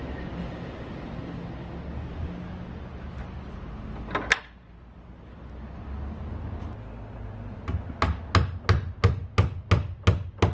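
A hammer striking wood: about nine sharp blows, roughly three a second, near the end, with a single sharp double knock about halfway through. Steady street noise sits underneath at the start.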